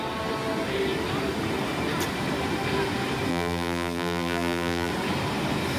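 Steady rush of a mountain stream tumbling over boulders in a small cascade, with faint voices in the background.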